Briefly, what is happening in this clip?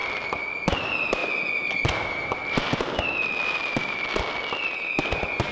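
Professional fireworks display, with aerial shells bursting in a dense, rapid run of sharp bangs.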